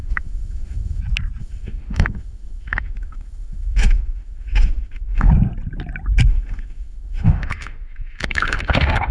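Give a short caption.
Water splashing, sloshing and gurgling with many irregular knocks and clicks.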